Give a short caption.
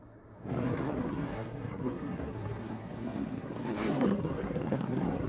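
Loud rush of wind through the open door of a small high-wing plane in flight, buffeting the microphone.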